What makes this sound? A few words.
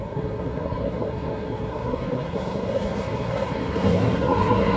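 freight train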